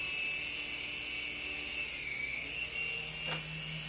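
JXD 340 toy coaxial helicopter in flight on 3D-printed rotor blades: its small electric motors and spinning blades make a steady high-pitched whine that wavers slightly in pitch. A single short click comes about three and a half seconds in.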